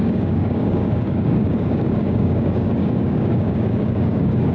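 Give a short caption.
Steady cabin drone of an Embraer 190 in flight: rushing air and the hum of its General Electric CF34-10E turbofans, heard from a cabin seat, with a faint steady whine on top.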